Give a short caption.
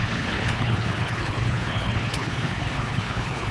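Steady low background rumble.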